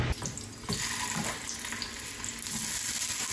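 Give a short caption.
Hot dogs sizzling in oil in a nonstick frying pan, an even hiss with scattered small clicks.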